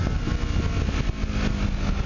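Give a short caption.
Kawasaki Ninja 650R's parallel-twin engine under way, its pitch rising and falling through the revs.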